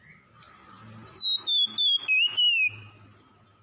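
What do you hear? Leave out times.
Oriental magpie-robin singing.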